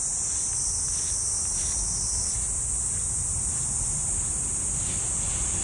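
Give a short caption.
A steady, high-pitched chorus of insects such as crickets, over a low, even rumble.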